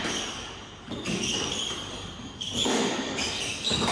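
Squash rally: the rubber ball is struck by rackets and smacks off the court walls, a few sharp echoing hits spaced roughly every second and a half. Between the hits, shoes squeak on the wooden court floor.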